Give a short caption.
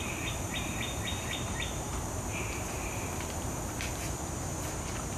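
Outdoor ambience: a steady high-pitched insect drone, with a bird calling in quick runs of repeated chirps several times and a softer chattering call in between.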